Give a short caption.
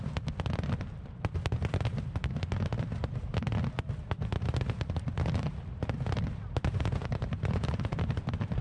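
A barrage of aerial firework shells bursting in quick succession: overlapping deep booms with dense, rapid crackling, without a break.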